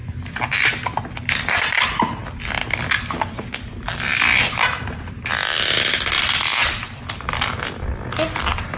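Latex modelling balloon being twisted and rubbed by hand, giving rasping, creaking rubs in several bursts, the longest and loudest a little past halfway.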